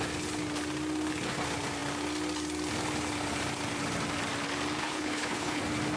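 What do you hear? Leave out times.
Forestry drum mulcher on a Cat 299D3 compact track loader, grinding brush over the loader's diesel engine: a loud, steady hum from the spinning cutter drum.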